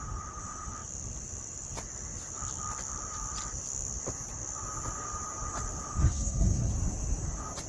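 Insects in bushland buzzing steadily at a high pitch, with a lower insect trill that comes and goes every second or two. A low rumble joins about two-thirds of the way through.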